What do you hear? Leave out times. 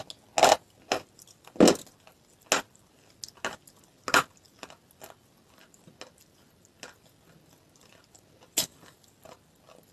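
Close-miked crunching and chewing of crisp food: irregular clusters of sharp cracks from bites and chews, with quieter gaps between them.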